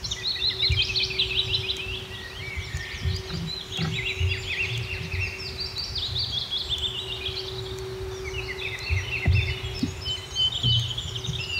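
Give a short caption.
Wild birds singing almost without pause in quick chirping phrases, over a steady faint hum. Soft knocks and rubbing come from hands working a wooden hatchet handle on a board.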